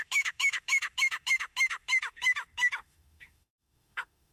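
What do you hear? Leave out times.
Grey francolins calling.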